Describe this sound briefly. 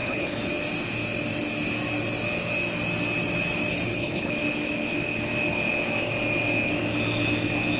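Cast stretch film extrusion line running.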